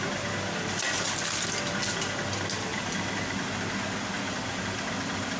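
An aluminium pot lid clatters down onto a foil-lined pot about a second in, ringing briefly, followed by a few lighter knocks, over a steady background noise.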